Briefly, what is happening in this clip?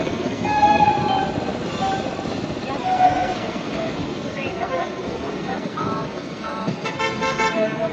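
Passenger train running, its rumble and rattle heard from an open coach door.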